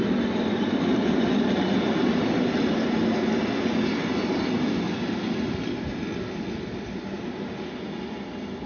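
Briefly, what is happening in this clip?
Electric passenger train passing close by, its wheels and carriages rumbling over the track.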